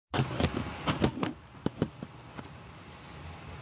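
Handling noise from setting up a webcam recording: a quick, irregular run of sharp clicks and knocks, the loudest just past a second in, dying away to faint room hiss.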